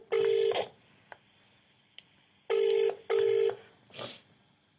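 British-style telephone ringing tone heard down a phone line: two double "brr-brr" rings a little under three seconds apart, with a faint click between them and a short rustle after the second ring.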